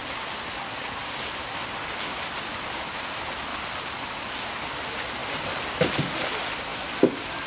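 A long wooden branch knocks dully a few times on a concrete floor about five and a half seconds in, and once more, more sharply, near the end, as an African elephant handles it. A steady rushing hiss runs underneath.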